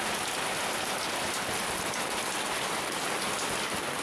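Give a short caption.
Heavy rain pouring steadily onto flat rooftops and a terrace, a dense, even hiss of drops splashing on hard surfaces.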